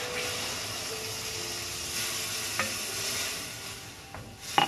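Pasta cooking water poured into a hot pan of butter and sautéed asparagus, sizzling hard and dying down after about four seconds. A brief clatter near the end.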